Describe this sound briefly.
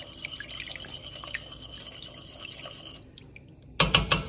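A metal teaspoon swishing in a pot of broth with faint watery drips and splashes, rinsing the last of the chicken bouillon base off the spoon.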